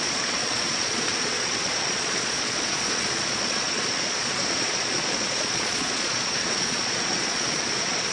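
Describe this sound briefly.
Steady rush of flowing water, as of a stream, with a steady high-pitched whine over it.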